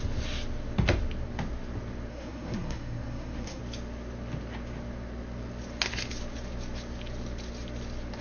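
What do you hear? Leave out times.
Trading cards being handled and sorted: a few soft clicks and light rustles of cards, with a low steady hum underneath.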